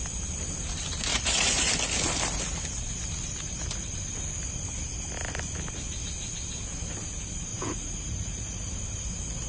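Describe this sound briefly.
Steady high-pitched chirring of night insects in a swamp.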